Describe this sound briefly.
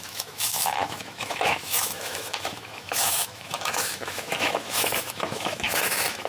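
Cardboard-backed plastic blister pack being torn and crinkled open by hand, in irregular crackles and rips with a couple of short pauses.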